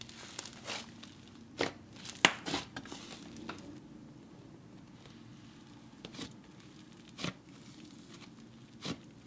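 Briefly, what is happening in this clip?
A smooth clay-butter slime being stretched and kneaded by hand, giving scattered sticky crackles and pops.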